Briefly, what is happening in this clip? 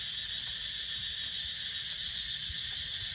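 Steady, high-pitched insect chorus with a fast, even pulse.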